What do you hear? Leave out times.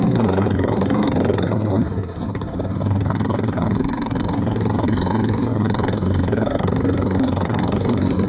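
Stels 800D quad bike's engine running steadily under way.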